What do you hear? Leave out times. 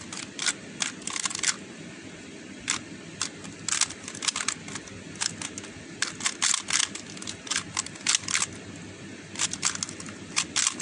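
Square-1 puzzle cube being turned fast in a speedsolve: bursts of sharp plastic clicking and clacking with short pauses between.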